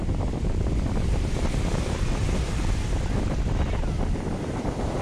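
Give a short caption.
Shallow-sea surf, choppy waves breaking and washing over a sandy shore, under heavy wind rumble on the microphone.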